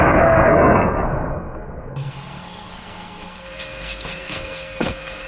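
A loud crack as a charged 450 V, 1400 µF electrolytic capacitor discharges in a spark across its wires, followed by a noisy rush that fades over about two seconds. A few faint clicks follow.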